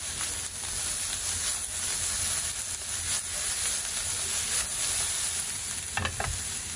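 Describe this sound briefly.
Shredded cabbage and potato sizzling as they fry in a nonstick pan: a steady, even hiss of hot oil.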